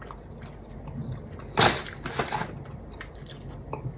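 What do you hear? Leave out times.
Close-miked chewing of a thin, crisp almond pretzel: steady small crunches and wet mouth clicks.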